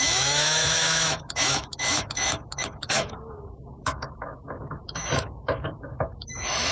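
Cordless drill-driver running a mounting screw in, its motor spinning steadily for about a second and a half. It then gives a string of short bursts and clicks as the screws are snugged down.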